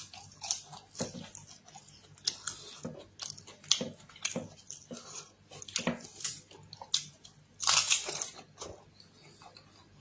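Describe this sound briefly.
Chewing and crunching of crisp papadam, in irregular bursts of crackly bites and chews, with quieter chewing of rice and curry eaten by hand.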